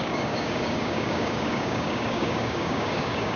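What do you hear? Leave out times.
Steady outdoor city ambience: an even hum of distant traffic, with a few faint bird chirps now and then.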